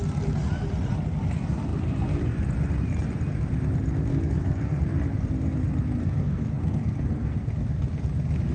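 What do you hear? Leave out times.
Motorcycle engines running in a steady low rumble.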